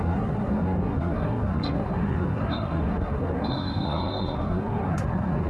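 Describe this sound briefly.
Soccer pitch ambience: a steady low rumble with faint, distant players' voices.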